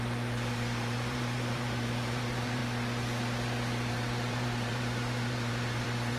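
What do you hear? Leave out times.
Steady drone of running power-plant machinery in a turbine hall around a turbine-generator set. A constant low hum carries a few fainter steady tones above it that come and go, over an even hiss.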